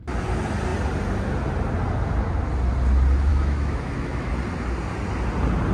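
Street traffic noise: a steady hiss of road noise with a low rumble from passing vehicles, swelling about three seconds in and again near the end. It starts suddenly just after the start.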